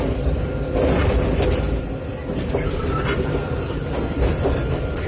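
Steady low hum and rumble inside a Nottingham tram standing with its doors open. There is a brief louder rustle about half a second in, and a faint steady tone begins about two and a half seconds in.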